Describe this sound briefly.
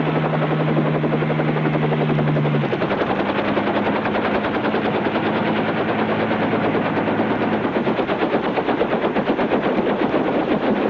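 Bell 47 helicopter's piston engine and rotor running with a rapid, steady chop.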